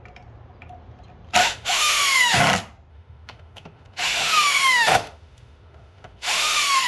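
Cordless drill driving wood screws into a solid-wood bench leg in three short runs of about a second each. The motor's whine drops in pitch through each run.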